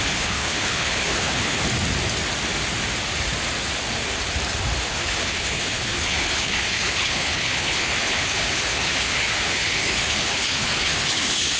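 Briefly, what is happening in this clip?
Heavy rain falling steadily on pavement, lawns and trees in a storm, an even hiss.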